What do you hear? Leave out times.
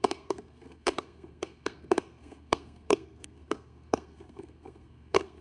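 Jumbo silicone pop-it fidget toy, its bubbles pressed one after another by fingers.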